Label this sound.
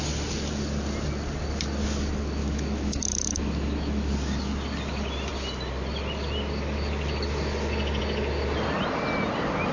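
ambience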